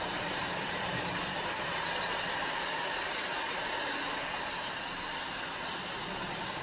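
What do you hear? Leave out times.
Freight train of covered sliding-wall wagons rolling past, a steady rumble and clatter of wheels on rail.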